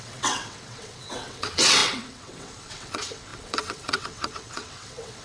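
A person coughing: a short cough just under half a second in and a louder one about one and a half seconds in, followed by a scatter of faint clicks.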